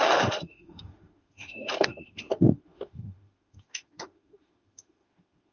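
A sewing machine running a short burst of stitches for about a second, then a shorter burst about one and a half seconds in, with scattered clicks and knocks between.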